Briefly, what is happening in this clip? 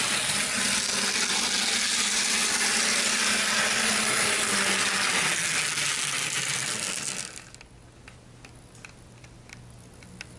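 Bachmann N scale DDA40X locomotive, shell off, running on its 3D printed replacement axle gears.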